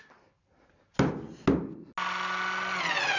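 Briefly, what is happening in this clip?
Cordless drill driving screws with plastic washers through a foam ICF panel into a 2x6, in many short runs, its pitch rising as each one spins up. A few knocks of the foam panel being flipped and handled come first.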